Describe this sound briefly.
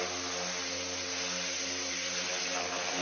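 Pressure washer running steadily, its motor or pump humming under the hiss of the high-pressure water jet striking a rusty steel trunk lid.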